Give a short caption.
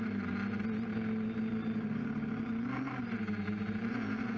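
TBS Discovery quadcopter's motors and propellers whining, heard from the onboard camera; the pitch keeps rising and falling as the throttle changes, with a few deep dips and climbs back up.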